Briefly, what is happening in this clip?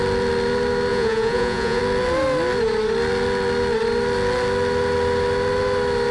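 FPV quadcopter's electric motors and propellers whining loudly, heard from the drone's own onboard camera.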